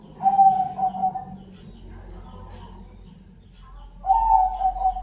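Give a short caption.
A Bangkok-bred zebra dove (perkutut) cooing in its cage.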